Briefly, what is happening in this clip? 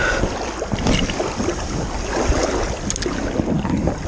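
Wind buffeting the microphone in uneven gusts, with lake water lapping faintly underneath.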